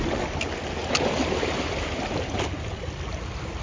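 Small sea waves washing and splashing over shoreline rocks, a steady rushing noise, with a few light clicks in the first three seconds.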